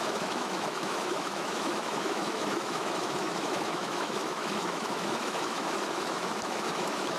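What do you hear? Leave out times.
Small mountain river rushing over boulders in low cascades: a steady, even rush of water.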